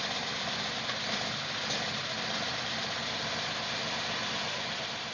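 John Deere 4320 pulling tractor's diesel engine running steadily at the end of its pull, easing off slightly near the end.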